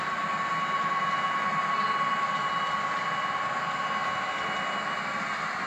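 H0-scale Roco model of a PKP ST44 diesel locomotive running slowly with its train: a steady whine from the model's drive over a light hiss of wheels on the track.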